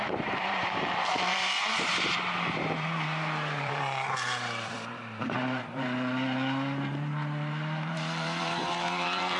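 Rally car engine at full throttle on a wet tarmac lane, its tyres hissing through standing water. The engine note falls as the driver lifts off, with a sharp crack at the turn-in, then climbs steadily as the car accelerates away.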